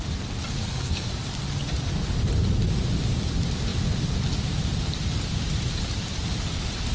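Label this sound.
thunderstorm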